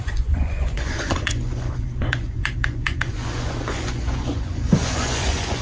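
A handful of light, sharp clicks and taps in a quick irregular run, over a faint low background hum.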